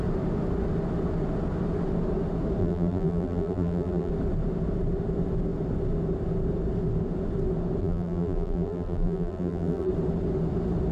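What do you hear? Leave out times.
A car cruising at steady expressway speed: continuous road and engine noise with a steady low hum that does not change.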